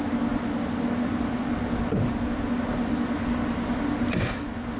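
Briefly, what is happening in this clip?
John Deere Gator hood being lowered and worked down over its mounting studs.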